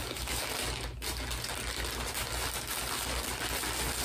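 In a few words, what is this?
packaging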